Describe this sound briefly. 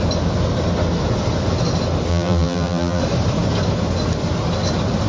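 Gill Preet self-propelled combine harvester running steadily while cutting mustard: an unbroken engine and threshing drone with a constant low hum.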